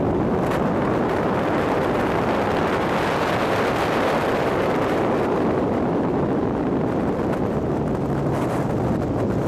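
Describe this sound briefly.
Nissan S13 Silvia's engine running hard on a sprint lap, heard onboard with heavy wind noise.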